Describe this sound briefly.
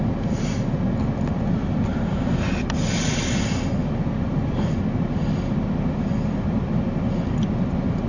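Approaching CSX diesel freight locomotive at the head of an empty coal train: a steady low rumble, with short hissing swells over it now and then.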